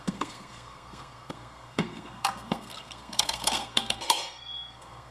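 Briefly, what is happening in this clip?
Miniature stainless-steel pot and colander clinking and tapping against each other as noodles are tipped from the pot into the colander.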